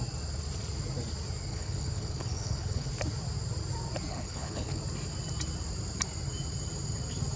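Steady high-pitched insect chorus, crickets or cicadas droning on two constant tones, with a few light clicks scattered through it.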